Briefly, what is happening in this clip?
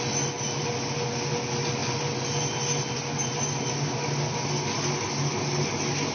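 Automatic napkin folding and packaging machine running: steady mechanical clatter with an even, rhythmic low pulse and a constant hum.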